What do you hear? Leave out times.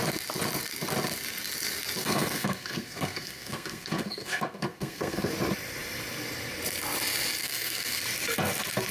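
Chopped onion and garlic sizzling in hot oil in a miniature stainless steel saucepan, with repeated scrapes and knocks of a small wooden spatula stirring against the pan.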